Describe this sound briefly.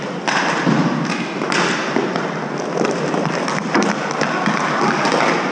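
Roller hockey play: repeated knocks, taps and thuds of sticks and puck over the rolling noise of inline skates on the plastic rink floor.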